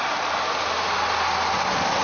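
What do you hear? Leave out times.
Small creek water running over a short drop between grassy banks: a steady rushing and gurgling.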